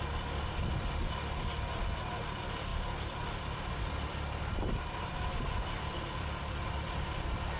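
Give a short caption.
Old farm tractor engine running steadily as it pulls a wagon, heard from the wagon.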